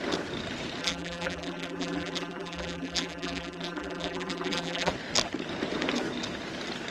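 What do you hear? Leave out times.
Carrera Hellcat mountain bike being ridden along a trail: steady tyre noise with frequent sharp clicks and rattles from the bike.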